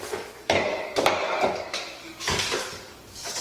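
Knocks and clatter of containers and cups being picked up and set down on a wooden dresser top, about half a dozen sharp knocks roughly a second apart, with handling noise between them.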